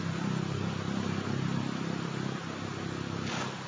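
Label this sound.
engine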